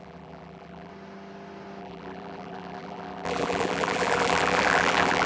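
A jeep's engine runs steadily as it approaches, slowly growing louder and a little higher. About three seconds in, a loud crunch of tyres rolling over gravel with the engine close by takes over, then cuts off suddenly about two seconds later.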